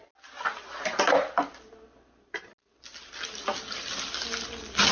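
Cardboard shipping box and packaging being handled: a few knocks and rustles as box flaps and an inner box are shifted, a quiet pause, then a stretch of rustling as wrapped contents are pulled out, with a sharp knock near the end.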